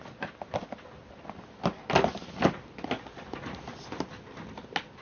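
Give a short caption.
Cardboard model-airliner boxes with plastic display windows being handled and stacked by hand.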